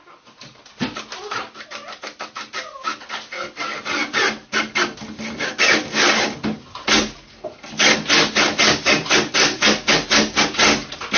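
DeWalt XR cordless combi drill boring into the edge of a wooden door with a flat wood bit, cutting out the pocket for a mortice lock case. The cutting comes as a fast rhythmic rasping of about four pulses a second, starting about half a second in and growing louder in the second half.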